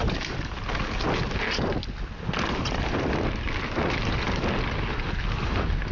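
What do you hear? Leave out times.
Wind buffeting the microphone on a fast mountain-bike run, with tyres rolling over a hard-packed dirt trail. Frequent short knocks and rattles come through as the bike goes over bumps.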